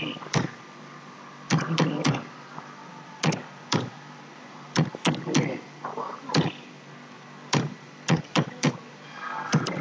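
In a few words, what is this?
computer keyboard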